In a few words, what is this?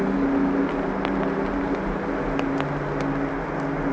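ambient drone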